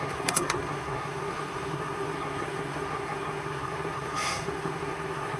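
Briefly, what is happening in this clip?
Ram pickup truck's engine idling steadily.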